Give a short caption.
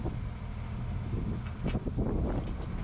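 Metal clinks and scrapes of wrenches on a 9/16 bolt and the steel links of a chain harrow while a broken link is refastened, over the steady low drone of an idling tractor engine.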